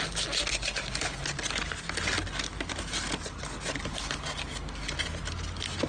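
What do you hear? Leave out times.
A cardboard snack box being torn open and handled, with irregular tearing, cracking and rustling of the paperboard.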